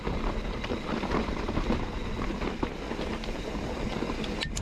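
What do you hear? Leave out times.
YT Capra mountain bike riding over a rocky dirt single track: a constant rattle of chain and frame over stones, tyres rolling on gravel, and wind on the microphone.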